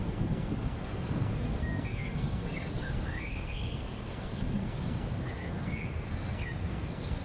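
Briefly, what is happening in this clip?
Heavy rain falling steadily on a tree.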